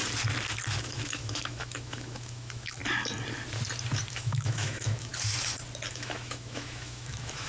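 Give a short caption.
Close-miked eating: biting into and chewing crispy fried food, with crunches and mouth sounds coming irregularly and a few louder bites. A steady low hum runs underneath.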